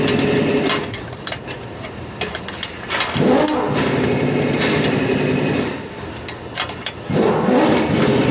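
An engine revved in repeated bursts about every four seconds; each burst rises in pitch, holds steady for a second or two, then drops away.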